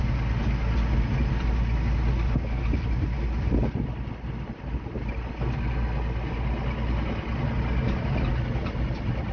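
A truck driving slowly, its engine running with a steady low rumble, heard from inside the cab with the side window open. The sound dips briefly about three and a half to four and a half seconds in.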